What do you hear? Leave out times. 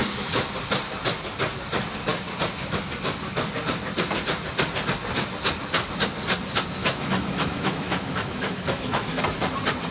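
Passenger coaches of a steam-hauled train rolling past close by: a steady rumble with rapid clickety-clack of wheels over the rail joints.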